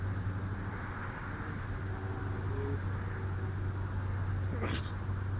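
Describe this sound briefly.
A steady low hum.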